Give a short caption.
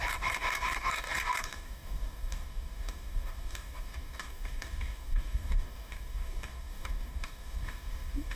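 Airsoft rifle firing rapid full-auto bursts of sharp clicks.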